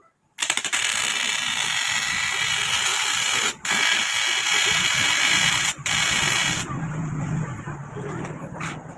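TIG welding arc on an aluminium motorcycle rear hub's sprocket carrier: a loud, steady buzzing hiss that starts about half a second in, breaks off briefly twice, and stops about six and a half seconds in.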